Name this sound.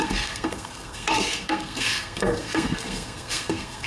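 stirring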